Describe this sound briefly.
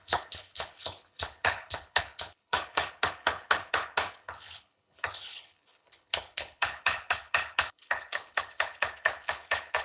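Chef's knife chopping on a wooden cutting board.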